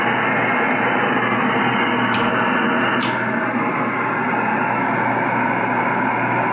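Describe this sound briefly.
Ham radio receiver's single-sideband audio on the 10-metre band: steady hiss of band noise and static, cut off above about 3 kHz by the receive filter.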